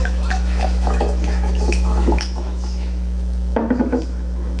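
Dark beer being poured from a glass bottle into a snifter glass, with short fizzy ticks, then a few knocks about four seconds in as the bottle is set down on the bar top. A steady electrical hum runs underneath.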